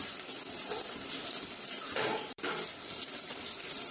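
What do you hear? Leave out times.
Chopped shallots, green chillies and ginger sizzling in hot oil in a clay pot, a steady hiss.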